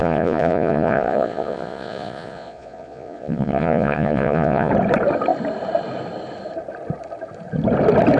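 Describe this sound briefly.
Scuba diver breathing through a regulator underwater: each exhalation is a loud gurgling rush of bubbles, and a quieter hissing inhalation comes between them.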